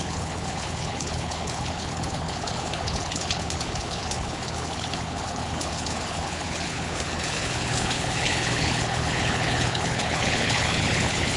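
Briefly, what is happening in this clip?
Steady rain falling in a rising southeast wind, over a low rumble.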